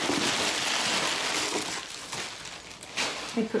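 Plastic packing wrap crinkling and rustling as hands pull it out of a cardboard box, for about two seconds, then dying down. A woman's voice starts near the end.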